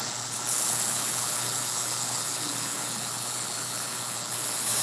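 Steady low electrical hum under an even hiss: room tone with mains hum.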